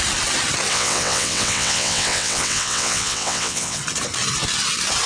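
Double-shaft shredder chewing through a load of plastic toys: a steady, loud machine grind broken by repeated sharp cracks of plastic breaking in the cutters.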